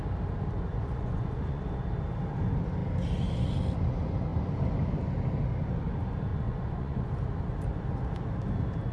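Steady low road and tyre rumble heard inside the cabin of a CODA electric sedan driving down a race-track straight, with no engine sound.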